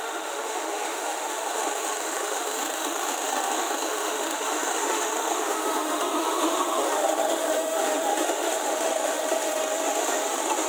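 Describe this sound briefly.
Swaraj 12 hp mini tractor working a rear-mounted rotary tiller through dry, weedy soil.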